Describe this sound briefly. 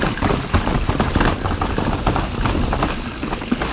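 Enduro mountain bike riding down a rough trail: a continuous clatter of knocks and rattles as the tyres, chain and frame hit rocks and roots, over a steady rushing noise.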